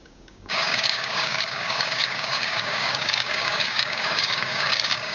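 Hand ice auger being cranked down into the ice. Its blades scrape and crunch steadily, starting suddenly about half a second in.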